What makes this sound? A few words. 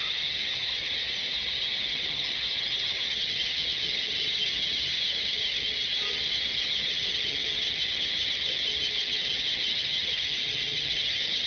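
cicada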